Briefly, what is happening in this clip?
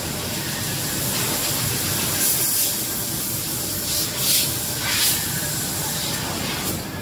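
Steady factory machine hum.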